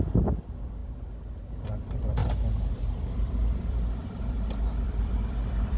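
Steady low rumble of road and engine noise as heard inside a moving car on a highway, with a few brief clicks.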